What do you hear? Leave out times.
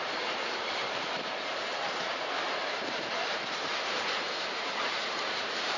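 Freight train rolling past, its wheels clattering over the rail joints.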